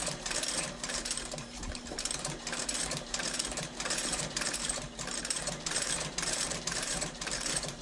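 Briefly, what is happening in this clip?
Outsole stitching machine sewing a new leather sole to a Goodyear welt.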